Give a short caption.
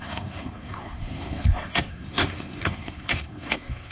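Aerosol can of tree-marking paint being shaken.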